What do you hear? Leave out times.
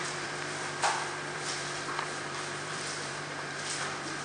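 Paper rustling and pages being turned as a songbook and a plastic folder are leafed through.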